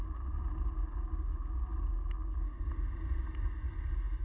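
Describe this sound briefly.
Steady wind and road rumble picked up by a camera on a moving bicycle.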